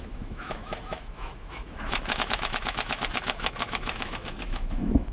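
Airsoft rifle firing a full-auto burst of about two and a half seconds, a rapid, even clatter of about a dozen shots a second, with scattered single pops before it. A loud thud near the end.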